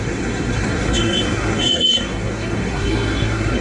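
Street traffic under a steady low engine hum, with a vehicle horn sounding two short high beeps, about a second in and again about two seconds in.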